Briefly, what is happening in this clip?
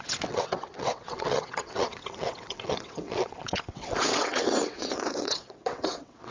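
Close-up wet crunching and chewing as mouthfuls are bitten straight out of the juicy red flesh of a half-moon watermelon, with several louder bites along the way.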